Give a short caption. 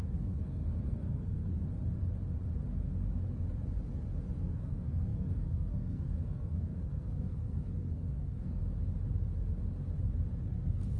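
Steady low rumble of a car's engine and tyres heard from inside the cabin while driving slowly in city traffic.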